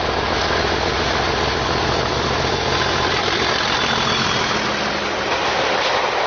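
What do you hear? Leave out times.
A diesel-hauled passenger train approaching and passing: the leading Class 37 locomotive's English Electric V12 engine grows steadily louder.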